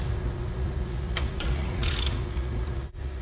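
A few sharp metal clicks from a socket wrench on an extension loosening the throttle body bolts, over a steady low hum. The sound drops out briefly a little after three seconds in.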